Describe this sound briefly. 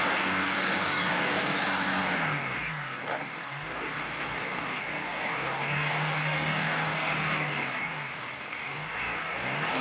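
Nissan Patrol GR 4x4's engine driving off-road, revving up and down repeatedly as it manoeuvres.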